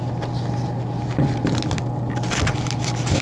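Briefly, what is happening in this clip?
Trading cards being handled and slid about by hand.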